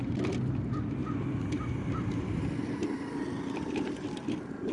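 Road traffic passing on a busy street, a steady low rumble with a few clicks. Between about one and two seconds in come four faint short chirps.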